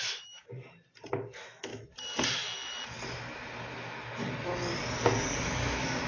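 A cordless drill-driver runs briefly, driving a screw into the corner of a plastic frame, with a short high whine. Clicks, knocks and a longer stretch of rustling handling noise follow as the parts are moved.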